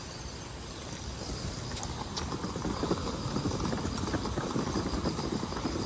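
Suitcase wheels rolling over brick paving: a low, rapid clattering rumble that grows steadily louder.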